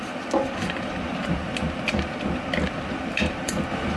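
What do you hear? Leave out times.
Wooden spoon stirring thick, fully cooked tapioca pudding in a stainless steel pot, with a few faint, sharp knocks of the spoon against the pot.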